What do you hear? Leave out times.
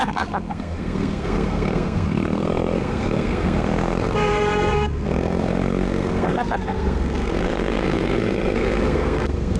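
Motor scooter engine running at riding speed, its pitch rising and falling with the throttle, over wind noise on an onboard camera.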